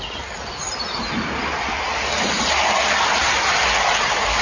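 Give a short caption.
OO gauge model train running past close by on garden-railway track, the rattle and rush of its wheels on the rails.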